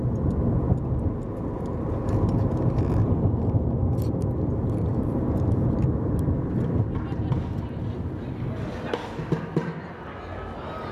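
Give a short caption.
Steady low rumble of road and engine noise from inside a moving car.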